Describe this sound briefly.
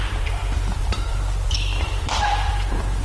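Badminton rally.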